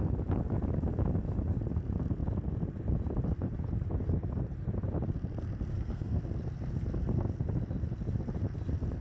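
Wind buffeting the microphone over the low rumble of a moving vehicle.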